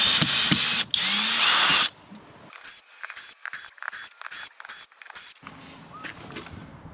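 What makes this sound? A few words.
hand tools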